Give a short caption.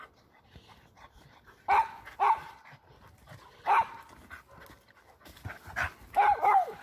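Two dogs play-fighting.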